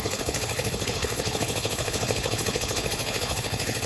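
An engine running steadily, with a fast, even pulsing beat.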